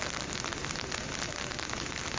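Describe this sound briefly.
Rain pattering steadily close to the microphone, a dense crackle of small drops.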